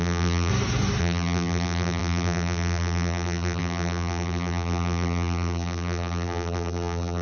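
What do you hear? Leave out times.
Amusement-park go-kart's small engine running at a fairly steady pitch while the kart drives round the track, with the hum of its tyres on the asphalt beneath.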